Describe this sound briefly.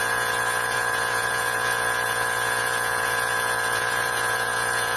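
Portable tyre inflator's small air compressor kicks on abruptly and runs steadily, pumping air into a car tyre that has a slow puncture.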